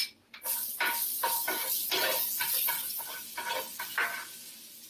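Chopped shallots sizzling in a hot skillet of pan juices, with a utensil stirring and scraping them around the pan. The sizzle starts suddenly under a second in and fades toward the end.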